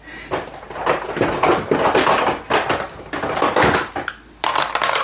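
Rummaging through makeup: hard plastic eyeshadow compacts and cases rustling and clacking against each other and the counter, with many sharp clicks.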